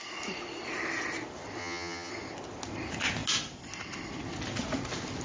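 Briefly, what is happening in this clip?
Diagonal cutting pliers snipping plastic cable ties off a jet-ski throttle cable.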